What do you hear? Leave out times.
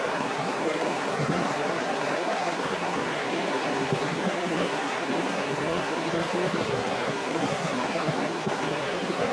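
Surf washing on a sandy beach: a steady rush of sea water.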